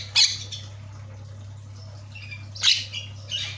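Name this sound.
myna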